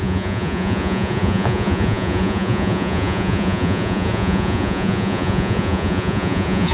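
Steady low mechanical hum of background machinery, with one sharp tick about six and a half seconds in.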